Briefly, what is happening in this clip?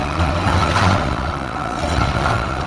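Melbourne Z3-class electric tram running along the track into the stop: a steady rumble of motor and steel wheels on rail that grows louder as it nears.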